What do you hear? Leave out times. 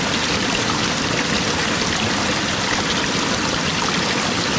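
Mountain stream's waterfall pouring down a rock face: a steady, even rushing of falling water.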